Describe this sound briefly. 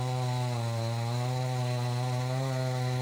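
Petrol chainsaw engine running loudly at a steady speed.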